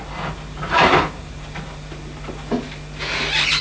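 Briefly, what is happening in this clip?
Scattered knocks, scrapes and rubbing of things being handled at a kitchen counter.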